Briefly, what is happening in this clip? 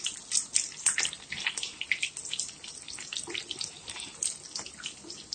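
Seasoned breadfruit chips deep-frying in a pan of hot oil, crackling and popping with many irregular sharp pops.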